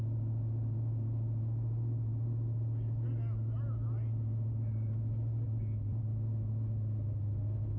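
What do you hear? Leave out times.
Supercharged 427 cubic-inch LS V8 in a Chevy Vega, heard from inside the cabin while driving.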